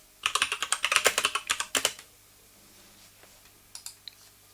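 Typing on a computer keyboard: a quick run of keystroke clicks that stops about two seconds in.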